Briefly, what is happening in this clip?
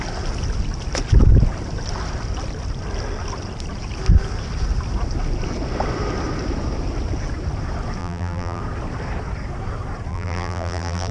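Stand-up paddleboard paddled across calm water.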